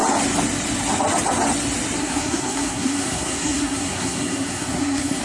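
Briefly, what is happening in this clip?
Long-reach tracked excavator's diesel engine running with a steady hum.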